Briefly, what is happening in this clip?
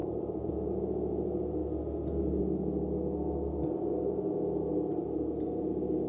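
A 36-inch gong played continuously: a dense, sustained wash of many overlapping low tones that swells and eases gently, with no single sharp strike standing out.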